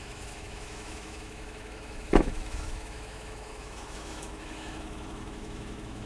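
A vehicle engine idling steadily, with a single thump about two and a half seconds in.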